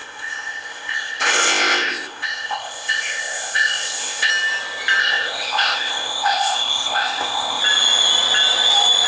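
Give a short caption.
SunRail commuter train arriving.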